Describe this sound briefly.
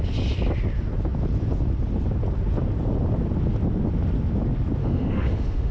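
Wind buffeting the microphone on a moving sailboat, a loud steady rumble.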